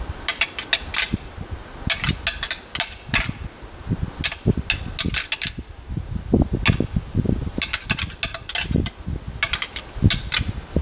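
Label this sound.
knocking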